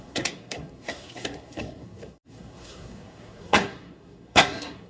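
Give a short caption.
Drum brake shoes scraping against the inside of a brake drum as it is turned by hand, the shoes adjusted out until they drag. Several sharp metallic clicks and knocks come in between the scraping.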